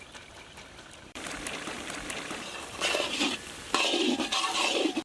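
Chopped vegetables sizzling in hot oil in a large wok (kadai), with a spatula stirring and scraping them. The sizzling starts about a second in and gets louder in two spells near the end.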